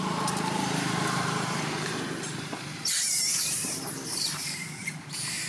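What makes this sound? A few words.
vehicle engine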